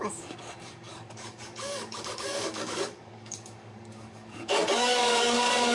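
Electric drill boring into the wall. It starts suddenly about three-quarters of the way through and runs loud and steady.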